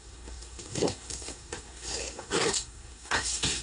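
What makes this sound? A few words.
paper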